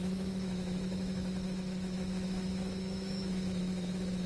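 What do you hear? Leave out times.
Electric motors and propellers of an SK450 quadcopter, heard from the camera mounted on it.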